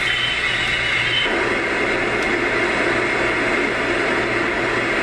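A Homedics SoundSpa clock radio's speaker plays its rainforest soothing sound, then switches about one and a half seconds in to its fan sound: a steady rushing noise with a low hum.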